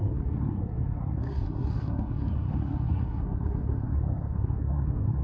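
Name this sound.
engine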